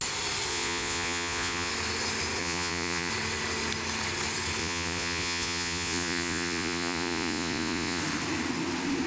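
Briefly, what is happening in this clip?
A pack of motocross bikes at high revs, many engines together.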